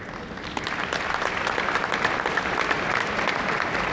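Audience applauding, the clapping growing fuller about a second in.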